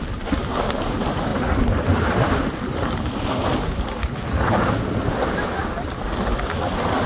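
Wind buffeting the microphone with a steady low rumble, over the hiss of skis sliding through about four inches of fresh powder, swelling and fading with each turn.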